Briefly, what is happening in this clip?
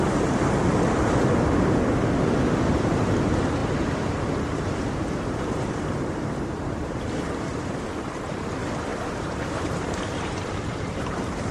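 Ocean waves washing in a steady rush.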